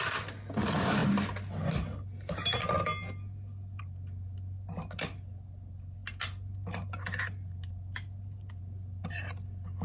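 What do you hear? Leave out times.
A spoon scraping and tapping against a stainless steel measuring cup and a glass bowl as thick batter is scooped into the cup.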